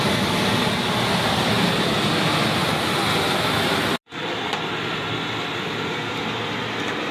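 Steady rushing noise of big pans boiling hard over gas burners. It cuts out for a moment about four and a half seconds in, then goes on a little quieter and duller.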